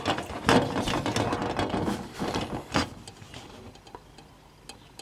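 Grey plastic model-kit sprue of wing parts being handled: a quick run of clicks and scraping for about three seconds, then a few faint clicks.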